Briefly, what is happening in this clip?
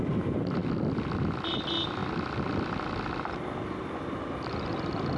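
Small motorcycle engine running at a steady cruise while riding along a road, mixed with rushing wind noise on the microphone.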